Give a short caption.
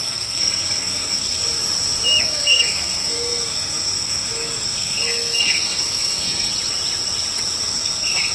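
Steady high-pitched buzz of an insect chorus.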